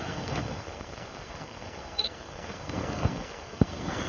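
Camera shutter clicking faintly a few times as pictures are taken, with a short high beep about halfway through and the sharpest click near the end.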